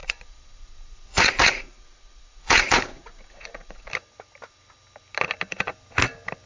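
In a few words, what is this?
gunshot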